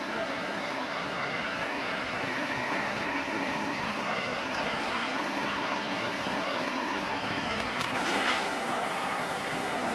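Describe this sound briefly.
City street traffic: a steady hum of car engines and tyres.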